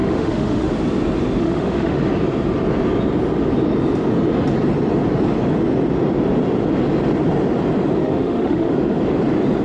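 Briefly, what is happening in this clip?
R46 subway train pulling out of a station: the motor whine rises as it speeds up, with wheel squeal and a dense rumble in the tunnel.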